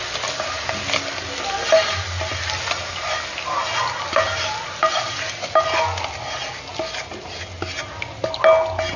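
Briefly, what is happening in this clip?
A spoon knocking and scraping against a frying pan as oil-fried shallots, garlic, lemongrass and leaves are spooned onto soaked rice, with faint sizzling.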